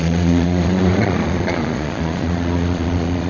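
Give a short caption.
A motor vehicle's engine accelerating.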